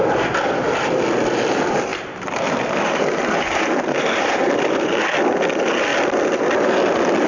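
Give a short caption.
Skateboard wheels rolling on rough asphalt, a steady grinding rumble with scattered clicks and knocks from the board.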